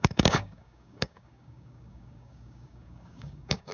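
Handling noise: a few short, sharp knocks and bumps, a quick cluster at the start, a single knock about a second in and another near the end, as the phone and the ring are handled and moved.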